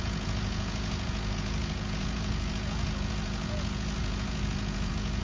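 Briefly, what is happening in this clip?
Steady machine drone with a constant low hum, unbroken and even in level.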